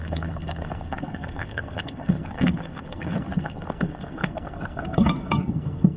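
Oxtail stew simmering in a cast-iron potjie over coals, bubbling with many small pops. About five seconds in, the heavy cast-iron lid clinks and knocks as it is set on the pot.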